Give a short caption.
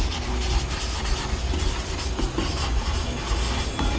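Marker pen writing on a whiteboard: faint, irregular strokes and rubs as words are written.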